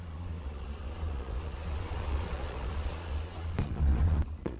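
Aerial firework shells bursting: a loud bang about three seconds in, then two sharper cracks within the next second, over a steady low rumble.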